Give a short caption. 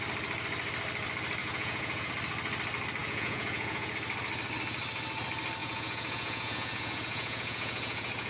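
Large sawmill band saw running steadily and cutting a sonokeling (Indian rosewood) log.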